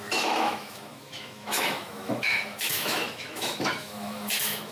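Pneumatic brad nailer firing nails into a wooden table frame: about six sharp shots, roughly a second apart.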